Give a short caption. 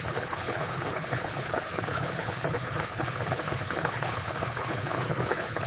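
Chicken and fried tofu simmering in broth in a wok, boiling to tenderise the chicken: faint, steady bubbling with many small pops.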